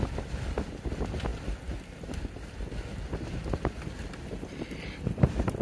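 Wind buffeting the microphone: a steady rushing with frequent short pops and crackles as gusts hit it.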